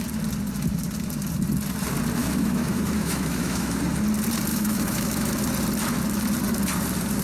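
Transit mixer truck's engine running steadily while wet concrete slides down the chute into the slab formwork, with a few short scrapes and knocks of tools in the concrete.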